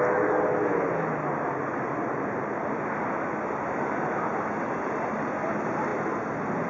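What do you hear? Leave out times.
Steady rushing noise of outboard-powered motor boats running on the river.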